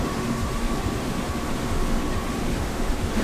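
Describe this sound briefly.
Big outboard engines on a fast boat running under way, a steady drone mixed with wind and rushing water.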